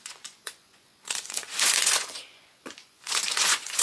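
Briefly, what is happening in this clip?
Clear plastic bag crinkling as hands turn it over, with a package of spaghetti inside.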